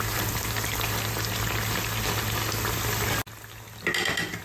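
Batter-coated banana slices (pazham pori) frying in hot oil in a pan: a steady sizzle with fine crackles that cuts off abruptly about three and a half seconds in, followed by a short faint sound near the end.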